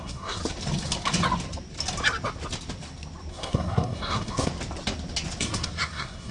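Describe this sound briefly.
A flock of domestic chickens clucking, many short calls overlapping all through, mixed with scattered sharp clicks and scuffles as the birds hurry out to feed.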